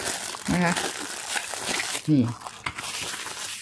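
Clear plastic packaging bag crinkling and rustling as it is handled and pulled off a watch-strap link remover tool.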